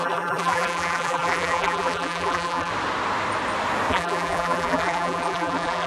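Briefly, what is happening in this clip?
Steady construction-site noise: a long-reach demolition excavator's diesel engine running, mixed with passing road traffic.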